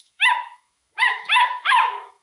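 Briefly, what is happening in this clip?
Samoyed puppy barking repeatedly in short, high-pitched yaps, singly or in quick runs of two or three, with brief pauses between.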